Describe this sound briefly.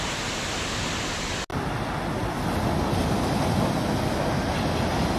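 Waterfall rushing steadily, a continuous even roar of falling water.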